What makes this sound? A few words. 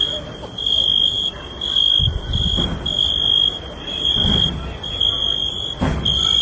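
cricket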